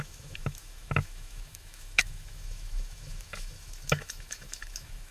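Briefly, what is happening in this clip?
Movement noise from a GoPro carried low through grass among running dogs.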